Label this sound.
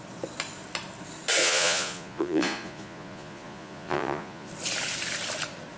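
frying food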